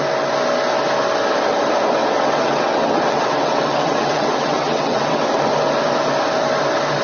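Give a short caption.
Walk-behind concrete floor grinder polishing a concrete slab with resin-bond diamond pads. It runs steadily.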